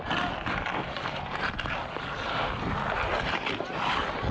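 Ice skate blades scraping and carving across outdoor ice, with the sharp clack of hockey sticks hitting the puck and each other.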